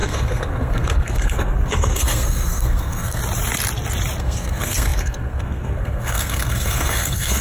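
Rustling and light clicks of tomato leaves and stems brushing against a handheld phone, a few times in the first half, over a steady low rumble on the microphone.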